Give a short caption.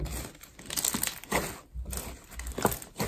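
Green slime being stretched, squeezed and kneaded by hand: irregular sticky crackles, pops and tearing sounds as it pulls apart and is pressed down.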